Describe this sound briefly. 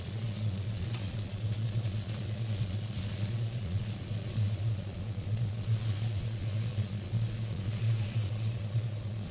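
Tenderloin steak and mushrooms sizzling on a hot teppanyaki steel griddle.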